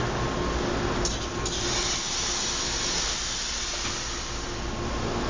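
Factory machinery on a steel-coil processing line running with a steady hum. Two sharp clicks come about a second in, followed by a loud hiss lasting a few seconds.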